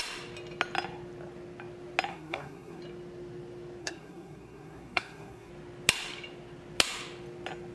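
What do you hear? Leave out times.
Hammer blows on a guillotine fuller tool sitting on the anvil, pinching notches into a red-hot steel bar to rough out the lobes of an oak leaf.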